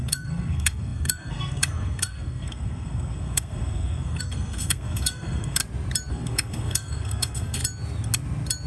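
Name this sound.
lighter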